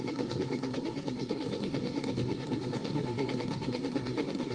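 Hobart N50 stand mixer running steadily, its motor and gears giving a constant hum with a fine, rapid rhythm as the beater works batter in the bowl.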